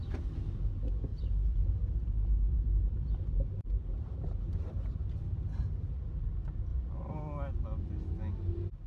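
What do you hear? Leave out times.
Low, steady engine and road rumble inside the cabin of a 2006 Volkswagen Jetta being driven, with a few light clicks and knocks from the interior.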